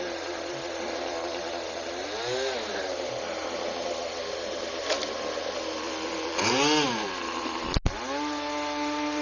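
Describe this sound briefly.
Small motor and propeller of a radio-controlled airboat running continuously, its pitch rising and falling several times as the throttle is opened and eased off.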